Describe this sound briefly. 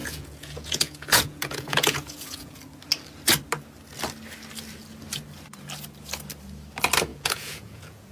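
Thick glossy slime in a tray being pressed and poked with the fingers, giving irregular sharp pops and clicks as trapped air bursts out, some in quick clusters, over a steady low hum.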